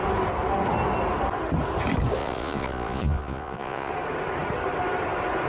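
Cadillac CT5's trunk lid opening from a key-fob press: a steady motor hum with a few sharp knocks, the hum stopping a little past halfway.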